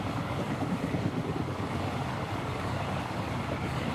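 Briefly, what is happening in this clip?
EF64 1000-series electric locomotive and a long train of container wagons passing, the wheels running steadily over the rails.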